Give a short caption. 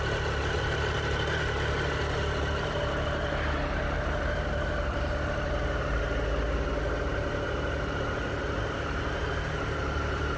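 Triumph Tiger 1050 Sport's three-cylinder engine idling steadily, with no revving.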